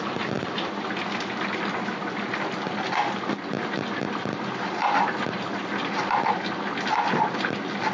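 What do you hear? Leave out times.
Kitchen knife chopping snake gourd on a plastic cutting board.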